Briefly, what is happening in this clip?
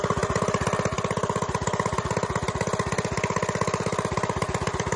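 1958 Gravely walk-behind tractor's single-cylinder engine, converted with a Jenkins overhead-valve kit, running steadily while the machine drives along.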